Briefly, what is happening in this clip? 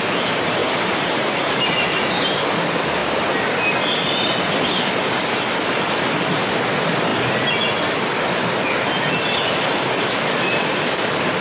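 Steady rush of a creek flowing over rocks.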